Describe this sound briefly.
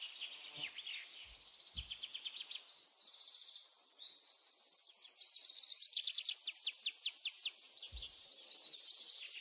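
Forest soundscape of birds singing fast trills and runs of quick repeated high notes over a faint steady insect hum.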